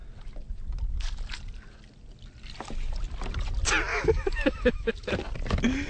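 Water splashing as a red drum is scooped up in a landing net beside a kayak and lifted aboard, with water streaming off the net and knocks against the hull. Wind rumbles on the microphone throughout.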